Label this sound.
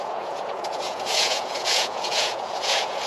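scraping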